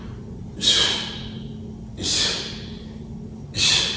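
A man's heavy breathing from the exertion of ab exercises: three forceful breaths, about a second and a half apart.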